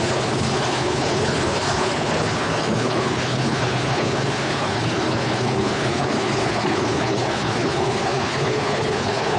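A pack of RUSH Pro Mod dirt-track race cars running at racing speed around the oval, their engines sounding together, loud and steady.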